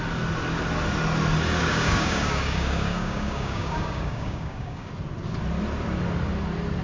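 A motor scooter passing close by in a narrow alley. Its sound swells to a peak about two seconds in and then fades away.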